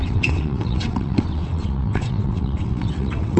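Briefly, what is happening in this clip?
Tennis ball struck by rackets and bouncing on a hard court during a rally.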